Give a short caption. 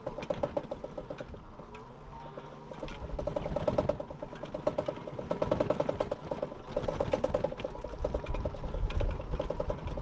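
E-bike riding over rutted sand and dirt.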